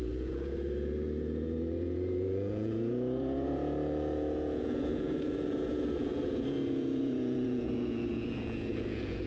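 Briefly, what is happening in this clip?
Honda CBR1000RR inline-four engine running under way.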